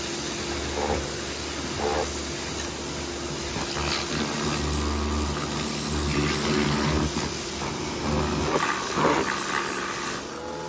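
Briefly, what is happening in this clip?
Pressure washer running, its motor and pump humming steadily.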